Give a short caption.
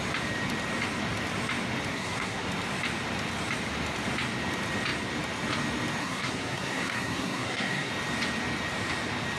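Roland Favorit sheet-fed offset printing press running at a steady speed.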